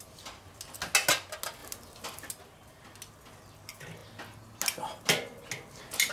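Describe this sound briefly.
Metal grill tongs clicking and scraping against the steel cooking grate of a charcoal kettle grill while turning bratwurst, in scattered clusters of sharp clicks.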